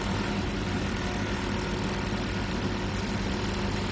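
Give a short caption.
A 400 W fiber-transmission laser welding machine at work gives a steady hum with a constant hiss. There are no separate clicks or changes in pitch.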